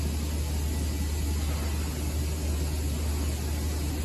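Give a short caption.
Trumpf TruLaser 1030 CNC laser cutter running while cutting sheet metal: a steady, unchanging low hum with an even hiss over it.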